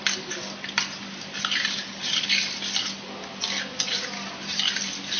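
Steel spoon stirring custard powder into cold milk in a small steel bowl, faintly scraping and clinking against the sides in quick, irregular strokes.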